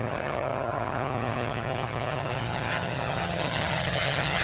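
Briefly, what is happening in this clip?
Hawker Fury fighter's piston engine and propeller running at display power.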